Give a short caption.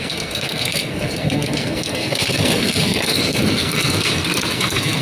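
Hail and heavy rain striking the window and its ledge: a dense patter of sharp ticks over a steady hiss of rain.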